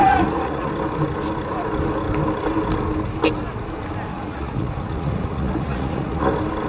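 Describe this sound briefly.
Open-air walkway ambience.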